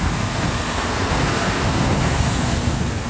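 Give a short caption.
Wind buffeting the microphone, a steady rushing noise with heavy low rumble, over the wash of sea surf.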